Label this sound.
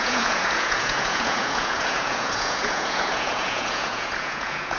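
audience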